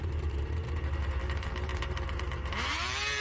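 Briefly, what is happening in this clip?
Two-stroke triple snowmobile engine running at low revs with a rapid, crackly beat.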